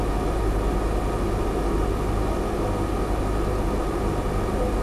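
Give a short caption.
Dead air on a broadcast line: a steady low hiss with a faint hum and no voice, because the remote guest's microphone is muted.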